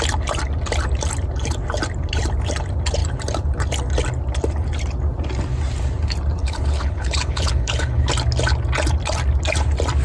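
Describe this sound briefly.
A dog lapping water from a glass bowl: a quick, regular run of wet laps.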